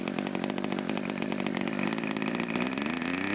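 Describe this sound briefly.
Small combustion engine of an RC model airplane running with a loud, buzzing note, its pitch dipping and rising again as the throttle is worked.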